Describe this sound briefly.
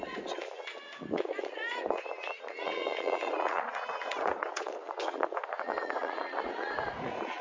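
Players and spectators talking and calling out around a softball field.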